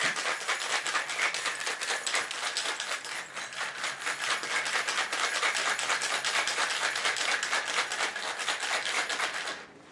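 Ice cubes rattling inside a stainless-steel cocktail shaker, shaken hard in a rapid, even rhythm. The rattle stops abruptly near the end.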